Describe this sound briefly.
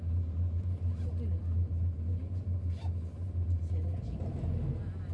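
Cabin sound of a city bus on the move: a steady low engine drone and road rumble throughout.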